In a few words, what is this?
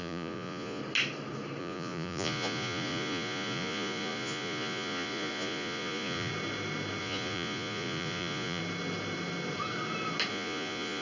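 appliance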